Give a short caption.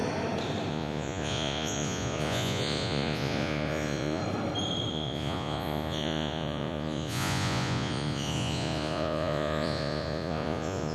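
Indoor volleyball play in a large echoing hall: sneakers squeaking on the wooden court, the ball being hit with sharp smacks, and players calling out.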